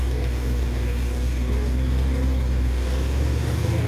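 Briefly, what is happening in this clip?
Jeep rock crawler's engine running at low speed under load, its pitch rising and falling repeatedly as the throttle is worked to crawl over rock ledges.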